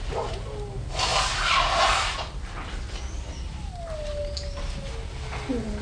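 Clothing rustling as a t-shirt and shoulder harness are handled and pulled about on a child, followed by a long, slowly falling hum in a child's voice.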